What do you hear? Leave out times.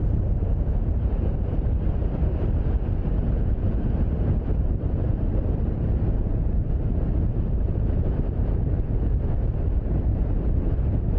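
Steady wind rush on a motorcycle-mounted action camera's microphone, with the motorcycle's engine and road noise running underneath while riding at road speed.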